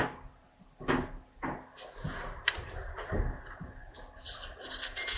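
Rustling and light knocks of hands handling things on a tabletop, with one sharp click about two seconds in.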